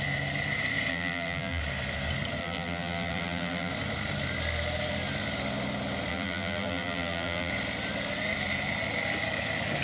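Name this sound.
car engine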